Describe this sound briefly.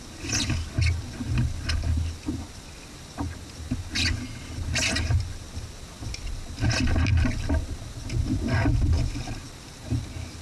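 Fishing gear being handled in a Hobie Pro Angler kayak: irregular knocks, clatter and sharp clicks, with several dull thumps against the plastic hull.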